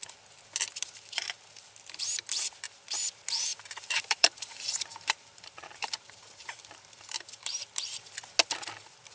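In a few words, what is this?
hand tools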